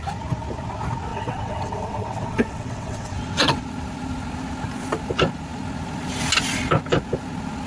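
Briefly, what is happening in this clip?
Metal clinks and sharp knocks of a socket wrench on a long extension working bolts under a car, spaced out irregularly.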